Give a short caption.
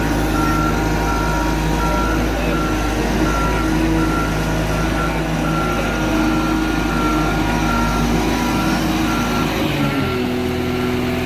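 Boat forklift's engine running, its pitch stepping down and back up several times as the boat is lifted and carried.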